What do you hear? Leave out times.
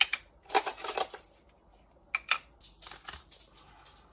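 A kitchen knife slices an onion on a wooden cutting board in scattered sharp knocks.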